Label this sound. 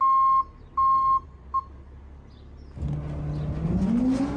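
garbage truck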